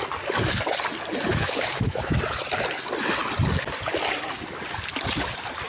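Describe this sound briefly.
Wind buffeting the microphone over a shallow, rippled lake, with irregular low thumps under a steady hiss of wind and lapping water.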